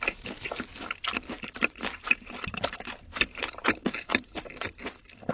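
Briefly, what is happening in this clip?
Close-miked ASMR eating sounds of a person chewing mouthfuls of black bean sauce noodles and fried chicken.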